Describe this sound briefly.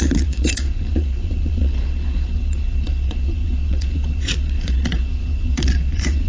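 Steel watchmaker's tweezers clicking and scraping against an SR920SW silver-oxide button cell and its metal retaining clip as the battery is levered out of a quartz watch movement. The metallic ticks come at irregular intervals.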